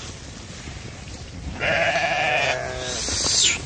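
A sheep bleats once, a wavering call lasting about a second, starting near the middle, over the low rumble of the moving flock; a brief rising hiss follows near the end.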